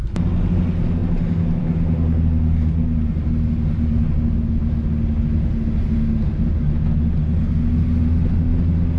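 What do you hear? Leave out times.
Turbocharged Honda B18B1 four-cylinder in an Acura Integra running steadily under way, heard from inside the cabin.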